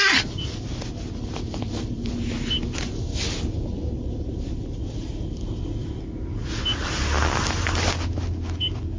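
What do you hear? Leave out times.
A puppy's recurring cough.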